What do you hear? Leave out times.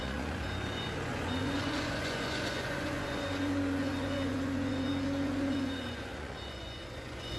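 A forklift's engine running under load.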